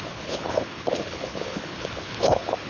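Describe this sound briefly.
Knocks and rustles from a handheld camera being set down among branches and forest litter.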